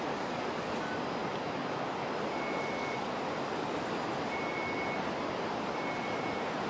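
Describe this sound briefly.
Steady rushing outdoor background noise with no distinct event, and a few short high chirps scattered through it.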